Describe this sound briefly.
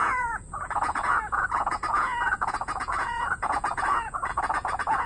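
Rapid, repeated clucking calls of a rail.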